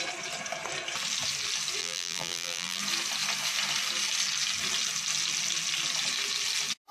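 Mackerel shallow-frying in hot oil in a pan: a steady sizzle with fine crackling, cutting off suddenly near the end.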